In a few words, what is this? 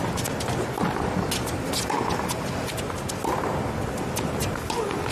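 tennis ball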